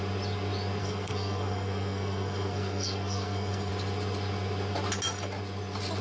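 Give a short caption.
Kitchen sink sounds: water running from a tap with dishes and cutlery clinking now and then, over a steady low hum.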